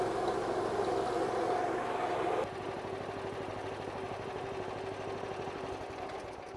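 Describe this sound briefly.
Electric stone-disc onion-and-garlic grinding machine running steadily with a motor hum as it grinds peeled garlic and shallots.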